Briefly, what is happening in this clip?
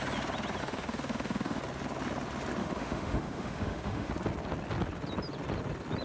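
Full-size single-rotor helicopter running at flight power and lifting off, with fast, even rotor-blade chop and a steady high turbine whine.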